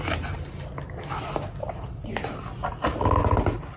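Pages of a picture book being handled and turned, with quiet paper rustling and a brief louder patch about three seconds in.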